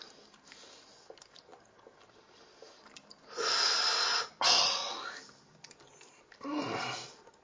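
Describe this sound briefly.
A man making exaggerated mock chewing and munching noises with his mouth as he pretends to eat a prop foot, in several loud bursts with quiet gaps between.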